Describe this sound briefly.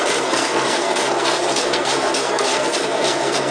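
Homemade sawdust pellet mill running steadily under load, with a steady hum and whine from the machine and dense, rapid ticking as pressed pellets drop from the chute into a wheelbarrow.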